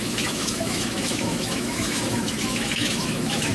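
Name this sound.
water tap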